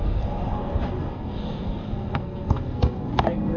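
Steady low rumble of outdoor wind noise on the microphone, with faint voices, and a handful of sharp clicks in the second half.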